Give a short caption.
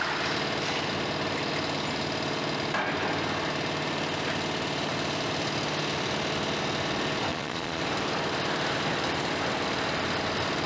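Heavy diesel machinery running steadily while a Komatsu PC490 long-front demolition excavator breaks into a building.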